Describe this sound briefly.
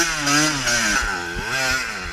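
Cagiva W8 125's two-stroke engine revving hard, its pitch rising and falling several times as the rear wheel spins and throws dirt on a slippery snowy slope.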